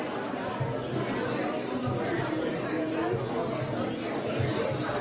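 Crowd chatter: many people talking at once, overlapping voices with no single speaker standing out, at a steady level.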